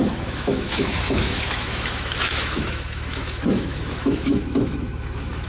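Green maize stalks and leaves rustling and crackling as they are pulled out by hand from a blocked maize chopper, in short bursts, over a steady low engine hum.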